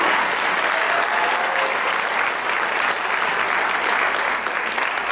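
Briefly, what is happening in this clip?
Congregation applauding.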